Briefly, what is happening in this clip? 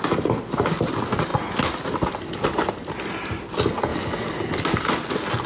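Foil trading card pack being handled and torn open: the wrapper crinkles and tears, with a run of irregular sharp clicks and rustles from the cards and packaging.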